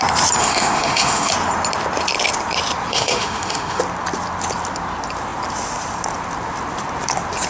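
Springer spaniel chewing and crunching ice from a frozen bird bath: a run of sharp cracks and crunches, the loudest a little over three seconds in, then only the odd crack.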